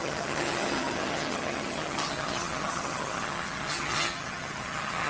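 Steady road traffic noise from a busy street, with a few brief sharp clinks.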